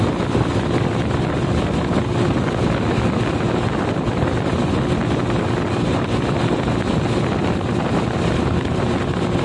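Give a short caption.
Wind rushing steadily over the microphone of a moving motorcycle, over the even hum of its engine at a constant cruising speed.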